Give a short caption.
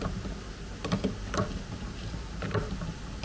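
A metal fork stirring sauce in a plastic food container, knocking against its sides and bottom in a scatter of light, irregular clicks.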